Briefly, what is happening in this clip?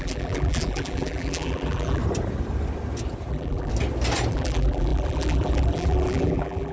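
A pickup truck driving along: steady low engine and road rumble, with scattered short knocks and rattles.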